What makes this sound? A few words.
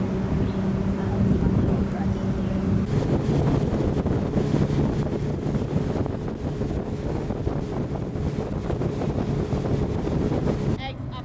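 boat motor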